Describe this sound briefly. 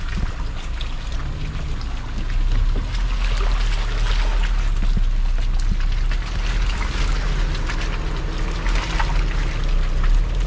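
Suzuki Jimny driving along a rough dirt off-road trail. The engine hum shifts up and down in pitch with throttle and gears over a heavy low rumble, and tyres crunch with scattered rattles and ticks from the rough ground.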